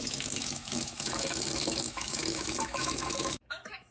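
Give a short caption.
Kitchen faucet running steadily into a stainless steel sink.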